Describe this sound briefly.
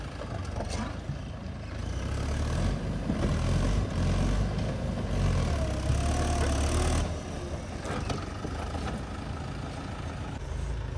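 Mahindra tractor diesel engine running, growing louder and rising and falling as it works under load.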